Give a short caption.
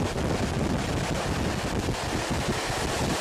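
Wind rushing over the microphone at an open carriage window of a moving passenger train, mixed with the steady running noise of the coaches on the rails.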